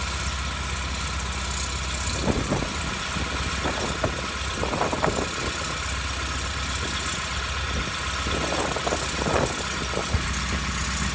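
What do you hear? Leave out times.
Truck-mounted telescopic crane's engine running steadily while the crane handles a load, with a few brief knocks and clanks.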